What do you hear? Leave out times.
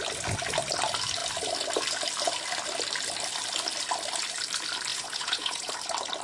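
A man urinating into a bowl set inside a toilet.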